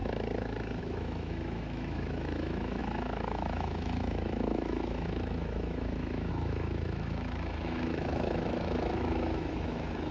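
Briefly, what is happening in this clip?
Helicopter running on the ground with its rotor turning.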